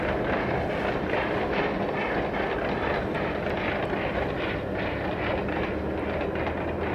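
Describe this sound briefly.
A passenger train hauled by an SY-class steam locomotive rolls away, its wheels clicking over the rail joints and slowly fading.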